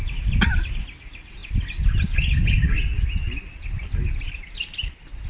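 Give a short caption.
Small birds chirping over irregular low rumbling noise.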